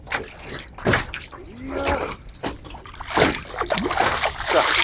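Hooked sea bass thrashing at the surface as it is played to the boat, splashing water; the splashing is heaviest and most continuous in the last two seconds.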